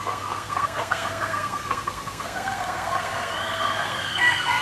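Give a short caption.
Bantam roosters crowing: several long, drawn-out crows.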